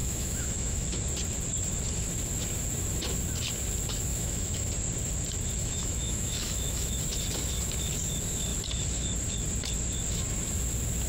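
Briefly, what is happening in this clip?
Steady high-pitched drone of crickets, with scattered light clicks and scrapes of a spoon scooping potting soil and small plastic nursery pots being handled.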